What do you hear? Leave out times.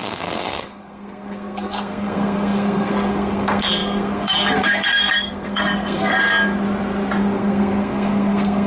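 Wire-feed welder arc crackling and sizzling in two welds.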